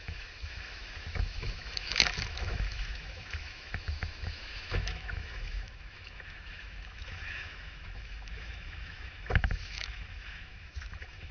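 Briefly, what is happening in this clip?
Sea kayak in breaking surf: wind buffeting the microphone with a steady low rumble, and water rushing and splashing around the hull. Four loud surges of breaking waves and spray hit the kayak.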